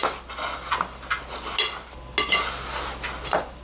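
White plastic rice paddle stirring freshly cooked rice in a rice cooker's metal inner pot: a run of irregular scrapes and sharp knocks of the paddle against the pot.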